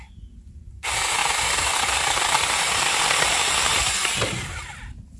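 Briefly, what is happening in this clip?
Saker 4-inch cordless mini chainsaw cutting branches into firewood, running in two bursts.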